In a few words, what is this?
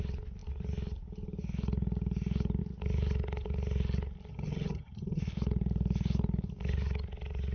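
cheetah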